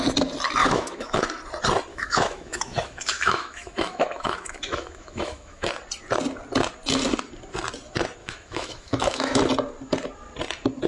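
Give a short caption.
Close-up crunching and chewing of frozen purple-coloured ice as chunks are bitten off, many crisp crunches in quick succession.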